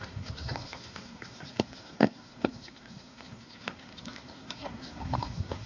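Dog gnawing a bone, with sharp cracks as its teeth crunch on it, three loud ones about two seconds in, and softer chewing and mouthing near the end.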